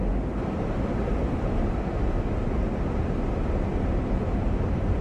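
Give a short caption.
Car running, a steady low noise of engine and road heard from inside the car.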